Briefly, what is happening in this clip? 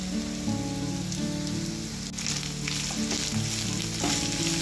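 Ground meat and onions sizzling in hot oil in a frying pan.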